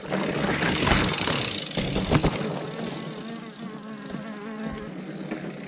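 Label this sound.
mountain bike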